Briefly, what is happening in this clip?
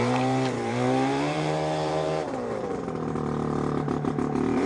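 Ski-Doo snowmobile's Rotax 503 two-stroke twin engine revving up and dropping back over and over.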